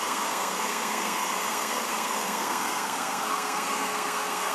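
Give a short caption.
Makita 5008MG circular saw's brushed motor running at full speed with no load, a steady whine.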